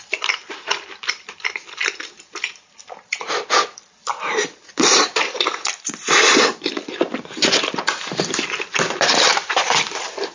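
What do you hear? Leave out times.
Close-miked mukbang eating sounds: a person chewing mouthfuls of food, with many short wet clicks and smacks.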